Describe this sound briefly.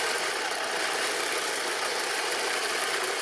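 Heng Long Challenger 2 1/16 RC tank running across grass on its metal tracks, giving a steady engine-like running sound that holds an even level throughout.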